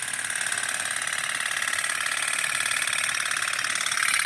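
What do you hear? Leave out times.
Several toy pop-pop steam boats running in a bowl of water, their engines making a steady, rapid puttering rattle.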